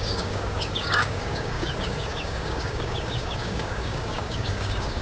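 Birds chirping: short high falling chirps in quick runs of three or four, over a steady low background noise, with one brief louder sound about a second in.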